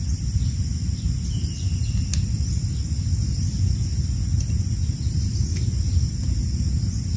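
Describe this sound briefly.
Steady high-pitched chorus of insects, with a low steady rumble underneath and a few faint short chirps and clicks.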